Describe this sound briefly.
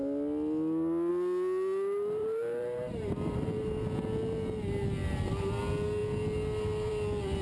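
Onboard sound of a 2006 Yamaha YZF-R6's inline-four engine on track.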